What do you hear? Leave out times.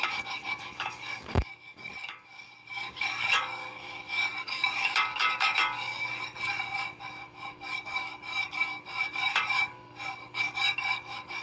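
Brake disc turning against a caliper whose brake pads are worn through to the metal: a continuous rasping, metal-on-metal scrape with a steady high ringing tone, the noise of pads with no friction material left.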